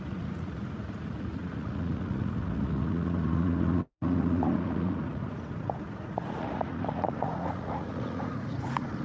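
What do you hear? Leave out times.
Car engines running close by in street traffic, a steady low hum.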